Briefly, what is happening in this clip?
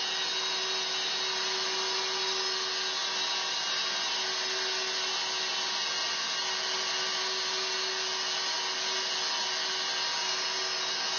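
Electric stand mixer running steadily, its whisk whipping egg whites to the frothy stage for meringue.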